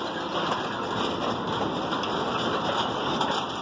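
Steady rushing noise of wind on the microphone while moving along a dirt track.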